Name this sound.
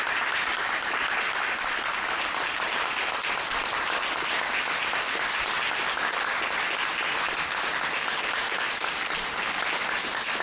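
audience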